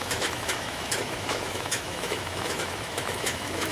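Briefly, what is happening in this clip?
Steady jet noise from a twin-engine Sukhoi Flanker fighter on approach with its landing gear down.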